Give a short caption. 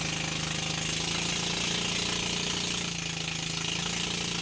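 Engine of a motorized bangka outrigger boat running steadily under way, a loud, even drone, with the hiss of water and wind over it.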